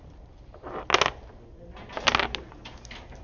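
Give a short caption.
Dominoes clacking as they are played down onto a wooden tabletop.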